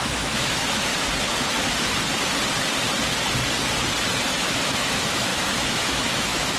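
Small mountain-creek waterfall cascading over boulders into a rock pool: a steady, even rush of water.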